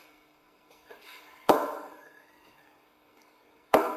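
Bar tools being set down on a counter, metal shaker tins and glassware: two sharp knocks about two seconds apart, each ringing briefly.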